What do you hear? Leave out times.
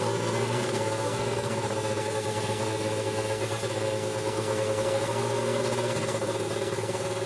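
Brabham BT52's BMW M12/13 1.5-litre turbocharged inline-four Formula One engine idling steadily after fire-up.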